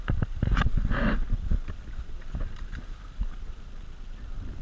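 Wind buffeting the camera microphone as a steady low rumble, with scattered short clicks and a brief rustle in the first second or so from gear being handled.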